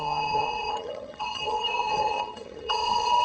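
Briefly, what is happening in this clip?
Smartphone Wireless Emergency Alert tone sounding a tornado warning.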